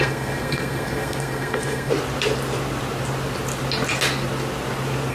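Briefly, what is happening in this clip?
Close-miked eating sounds: soft clicks and crackles of fingertips picking crumbled bacon off a hot dog.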